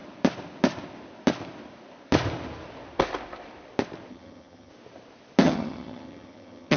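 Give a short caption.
Aerial firework shells bursting in a fast sequence.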